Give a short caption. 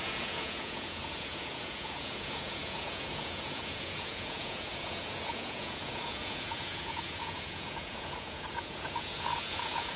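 Electroslag welding running.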